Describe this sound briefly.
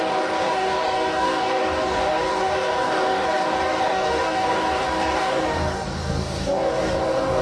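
Diesel freight locomotive's air horn sounding a multi-note chord in long blasts.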